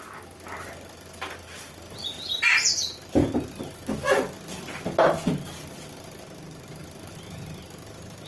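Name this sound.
bird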